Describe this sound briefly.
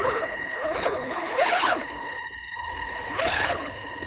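Electric motor and gear drivetrain of a scale RC crawler pickup whirring in bursts that rise and fall with the throttle as it crawls over logs and rocks.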